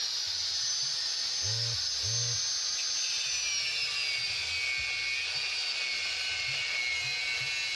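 Handheld angle grinder cutting through a motorcycle's steel rear frame: a loud, steady, high whine. Its pitch slowly drops from about three seconds in as the disc is pressed into the cut.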